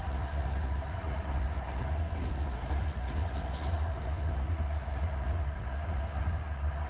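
Passenger train running at speed, heard from inside the carriage: a steady low rumble with wheel-on-rail noise.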